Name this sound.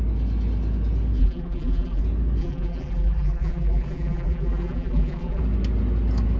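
truck engine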